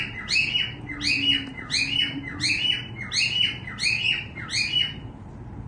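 Lovebird calling: a regular run of sharp, high chirps, about two a second, that stops about five seconds in.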